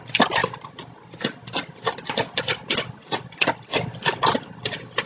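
Tarot cards being shuffled and handled by hand: a quiet, irregular run of soft card clicks and taps, about three to four a second.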